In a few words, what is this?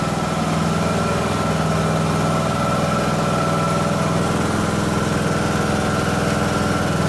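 lawn tractor engine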